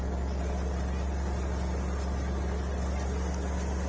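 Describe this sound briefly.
Tractor-driven wheat thresher running steadily while threshing wheat: the tractor engine and the thresher's spinning drum make one loud, even, low drone that holds its pitch throughout.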